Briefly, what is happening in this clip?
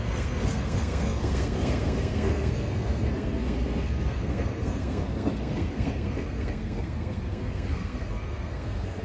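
Freight train cars rolling past close by: a loud, steady noise of steel wheels running on the rails, strongest in the low range, with no break as car after car goes by.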